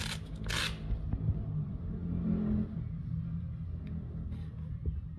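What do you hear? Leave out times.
Hook-and-loop (Velcro) patch being ripped off a pouch's loop panel.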